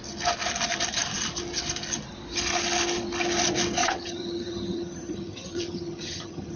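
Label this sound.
frying oil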